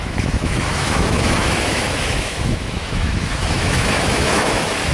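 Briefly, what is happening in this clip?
Small lake waves breaking and washing up a pebble-and-sand shore.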